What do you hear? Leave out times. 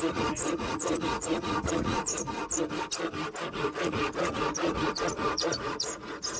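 Curved hand pruning saw cutting through a dead log.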